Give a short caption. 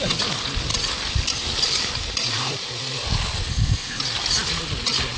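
A metal spatula scraping and turning chicken and potato pieces in a large metal kadai, with irregular clacks and scrapes against the pan over a steady sizzle of the frying masala.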